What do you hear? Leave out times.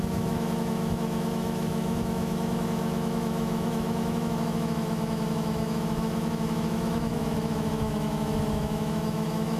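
Multirotor drone's motors and propellers humming steadily at a nearly constant pitch, heard through its onboard camera's microphone.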